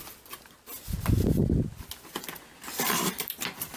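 Packaging being handled as a camera box is unpacked: a rubbing, rustling sound about a second in, then a run of light clicks and taps.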